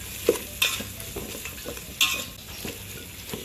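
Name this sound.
frying food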